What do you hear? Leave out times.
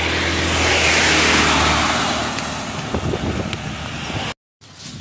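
Road traffic: several cars drive past one after another, each rising and fading as it goes by.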